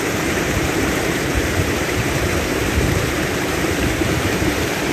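Shallow rocky stream rushing and splashing over and between boulders, a steady, even rush of white water.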